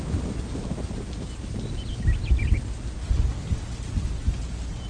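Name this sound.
thunderstorm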